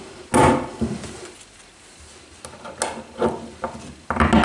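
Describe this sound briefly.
Steel bearing blocks and ball bearings handled on a wooden workbench: a string of knocks and clacks as the bearings are fitted into their housings and the blocks set down, with four louder knocks.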